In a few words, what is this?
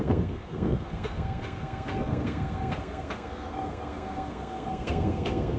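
locomotive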